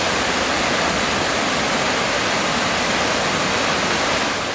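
A small waterfall pouring down a rock face into a shallow creek pool: a steady rush of falling water, easing off slightly near the end.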